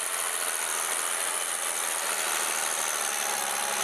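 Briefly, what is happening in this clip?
Case IH 956 XL tractor's six-cylinder diesel engine working under heavy load, pulling a plough through mud, with mechanical rattling.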